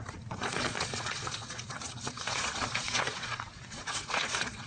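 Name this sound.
paper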